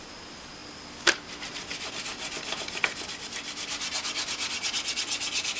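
A wooden stick rubbed rapidly back and forth over aluminium foil, burnishing it down onto a model door panel: a fast, even scratchy rubbing of about six strokes a second. It follows a single sharp tap about a second in and eases off about five and a half seconds in.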